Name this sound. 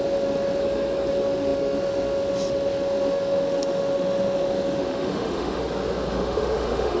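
appliance motor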